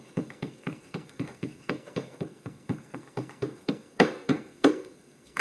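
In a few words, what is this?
ink pad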